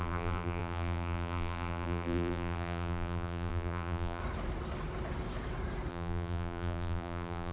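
Outdoor ambience: a steady low rumble with faint bird calls.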